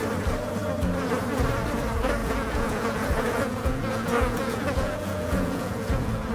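Dense buzzing of a swarm of insects, wavering steadily, cutting in abruptly and ending abruptly near the end.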